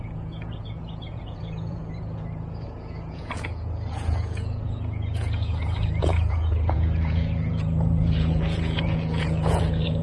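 Outdoor ambience of small birds chirping, mostly in the first half, over a steady low hum that gets louder in the second half. A few sharp clicks come in the middle.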